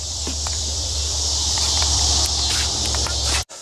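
Steady high-pitched insect chorus over a low steady hum, with a few light clicks, swelling slightly and then cutting off abruptly shortly before the end.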